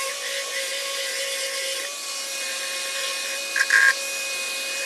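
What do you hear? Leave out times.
Random orbital sander running against the painted wooden edge of a Langstroth hive box, with its attached dust extractor drawing through the hose. A steady whine and hiss.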